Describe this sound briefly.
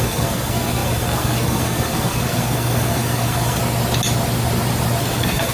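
A steady low hum.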